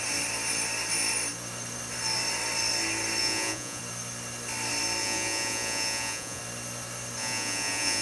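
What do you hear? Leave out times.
Ryobi 6-inch bench grinder running with a wire wheel, which scrubs a flathead V8 thermostat housing clean of old gasket.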